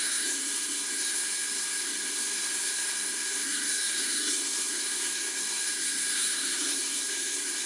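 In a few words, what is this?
table saw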